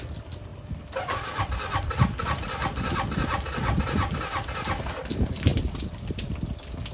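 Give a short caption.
2012 CFMoto Terralander 500 ATV engine being cold-started.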